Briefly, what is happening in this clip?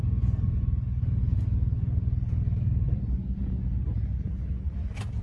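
Steady low rumble with a few sharp clicks.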